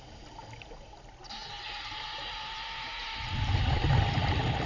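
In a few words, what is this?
scuba bubbles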